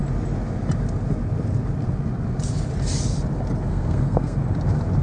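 Car's engine and tyres rumbling low and steady, heard from inside the cabin while driving, with a brief soft hiss about three seconds in.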